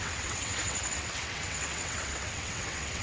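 Steady rain falling, an even hiss that does not let up.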